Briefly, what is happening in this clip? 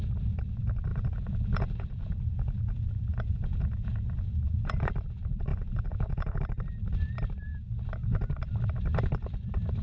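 Vehicle driving fast on a dirt road, heard from inside the cab: a steady low rumble of tyres and running gear, with frequent sharp knocks and rattles as it goes over the rough surface.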